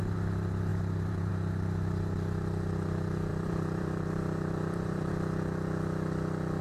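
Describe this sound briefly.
Ducati GT1000's air-cooled L-twin engine with Termignoni exhausts, running steadily at cruising speed and heard close to the pipes.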